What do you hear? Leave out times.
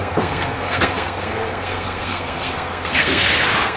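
Rubbing on a car's rear wheel-arch body panel: a few light clicks.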